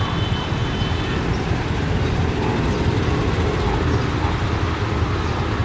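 Steady low rumble of outdoor background noise, of the kind that distant road traffic makes.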